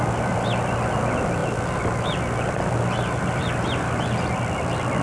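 Steady outdoor background noise on an old camcorder recording: a constant low hum and hiss, with faint short high chirps every second or so.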